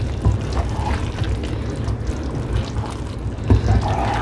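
Wooden spatula stirring a thick kofta and chana dal curry in a pan: faint wet squelching and scraping, with a few soft strokes and a slightly louder stir near the end.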